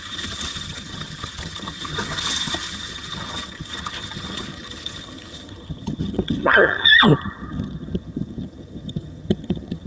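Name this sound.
elk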